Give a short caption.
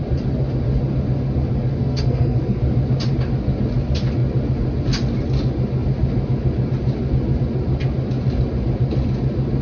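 A 2007 Whirlpool washing machine running steadily late in its permanent press cycle: a continuous low hum with a rumble beneath.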